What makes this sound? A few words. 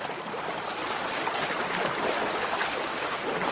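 lake water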